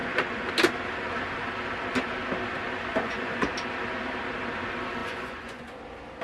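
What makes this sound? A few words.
ice cubes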